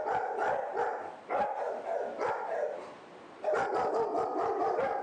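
Several kennelled dogs barking over one another almost without a break, easing off briefly about halfway through.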